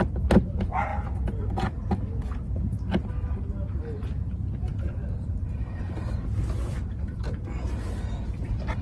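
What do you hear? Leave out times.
Scattered light clicks and knocks of a marine compass being worked by hand into its mount in a wooden bulkhead, over a steady low hum.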